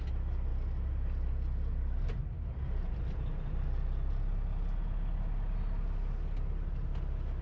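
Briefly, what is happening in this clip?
Heavy truck's diesel engine running at low speed while the truck creeps forward, heard from inside the cab as a steady low drone.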